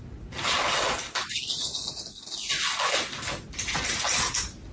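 Jewelry being handled: light clicks, clinks and rustles in irregular short bursts, the loudest about a second in.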